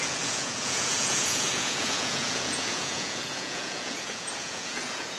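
Double-stack intermodal well cars loaded with shipping containers rolling past: steady rumble and rattle of steel wheels on the rails, a little louder about a second or two in.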